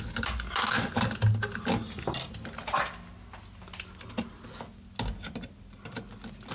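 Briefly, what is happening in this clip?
Small metal clicks, taps and rattles of an old electrical receptacle being handled and its terminal screws worked loose with a screwdriver.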